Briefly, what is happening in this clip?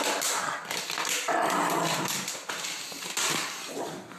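A man's wordless growls and yells of rage in short rough bursts, with knocks and rustling from a handheld phone being jostled.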